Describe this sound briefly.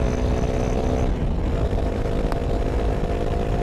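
Honda CRF300L's single-cylinder four-stroke engine under way, pulling up through the gears: the engine note rises in pitch and drops sharply at each of about five upshifts.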